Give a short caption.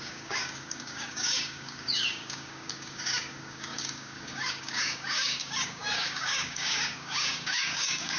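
A flock of mitred conures calling.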